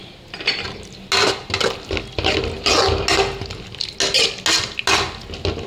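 Steel spoon scraping and clinking against a metal pan in a series of irregular strokes as a watery drumstick and tomato curry is stirred, mixing in the salt just added.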